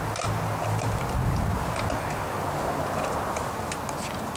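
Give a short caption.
Flagpole being handled and seated in a wall-mounted bracket.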